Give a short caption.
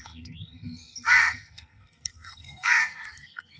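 A crow cawing over and over.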